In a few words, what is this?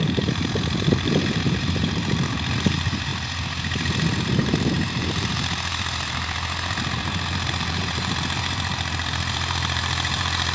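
tractor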